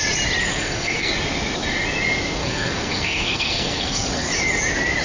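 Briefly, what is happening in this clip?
Several small songbirds singing and chirping continuously over a steady, even background hiss of outdoor ambience.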